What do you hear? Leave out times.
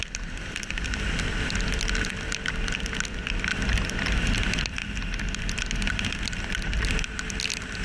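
Raindrops and wind pattering on a GoPro Hero3 housing on a KTM Duke 200 ridden through heavy rain: a steady, dense crackle. The bike's single-cylinder engine runs faintly underneath.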